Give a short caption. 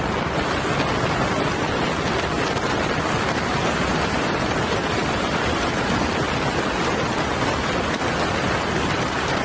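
Loud, steady wind noise buffeting the microphone of a camera mounted on a motorcycle riding at speed, mixed with tyre and road noise and covering the engine.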